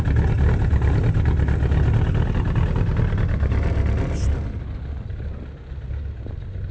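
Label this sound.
diesel engine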